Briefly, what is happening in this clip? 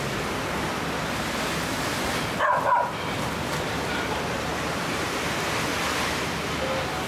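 Steady wash of small waves in shallow surf, with a dog barking.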